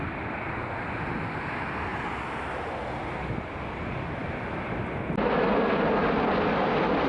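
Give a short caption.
Jet airliner engine noise: a twin-engine airliner climbing away after takeoff, a steady noise.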